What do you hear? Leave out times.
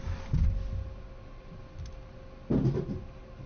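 Typing on a computer keyboard: clusters of key clicks and light thuds that come in bursts.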